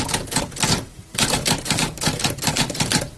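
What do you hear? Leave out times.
Mechanical typewriter keys clacking in a rapid run of keystrokes.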